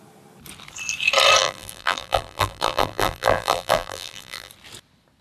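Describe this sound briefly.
Chef's knife chopping pistachios on a wooden cutting board. A short noisy scrape comes first.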